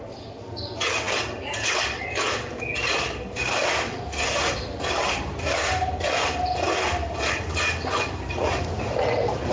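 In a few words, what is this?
scraping tool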